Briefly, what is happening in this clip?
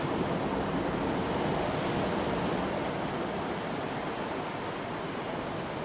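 Ocean surf.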